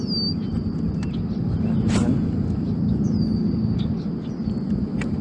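A bird calling: a high whistle that drops and then holds for a moment, repeated about three times, over a steady low hum.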